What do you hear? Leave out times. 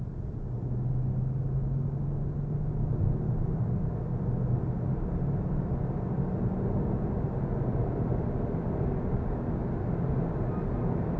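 Inside a car's cabin while driving at a steady road speed: a continuous low engine drone mixed with tyre and road noise.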